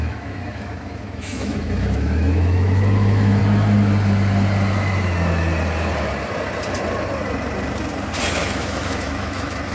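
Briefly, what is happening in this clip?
Engine of an Agrimac 930 loader revving up and dropping back several times as it works its bucket, loading gravel into a pickup dump truck's steel bed. Several sharp clanks are heard along with it.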